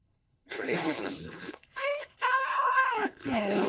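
A jacket rustling as it is zipped up, then a small dog whining in several drawn-out, even-pitched whines.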